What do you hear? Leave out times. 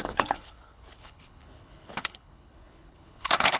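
Hand saw cutting through a wooden branch.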